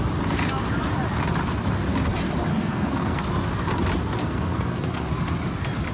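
Small amusement-park ride train running along its track, heard from aboard: a steady low rumble with the carriages rattling and clicking now and then.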